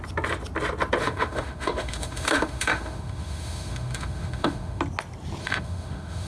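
Fuel cap of an Echo PB-2520 leaf blower being twisted and pulled off its plastic fuel tank: rubbing and scraping, a sharp click about two seconds in, then a few smaller clicks.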